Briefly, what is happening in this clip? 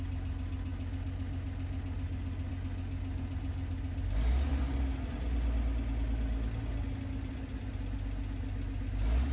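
1950 Dodge Power Wagon engine idling steadily, heard from inside the cab.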